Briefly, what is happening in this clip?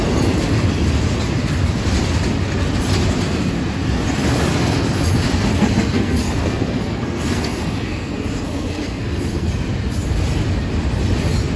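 Double-stack intermodal freight cars rolling past at close range: a steady rumble of steel wheels on rail with scattered clacks over the rail joints.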